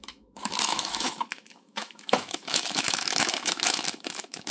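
Plastic packaging crinkling and rustling as a boxed toy figure is unwrapped by hand, in two bouts: a shorter one about half a second in, then a longer, louder one from about two and a half seconds.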